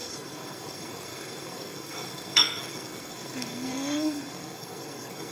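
Meat sizzling as it fries in a pan of dark, thick sauce, a steady sizzle, with one sharp clink about two and a half seconds in.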